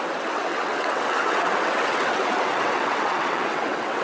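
Small waves breaking and washing up on a sandy beach: a steady rush of surf.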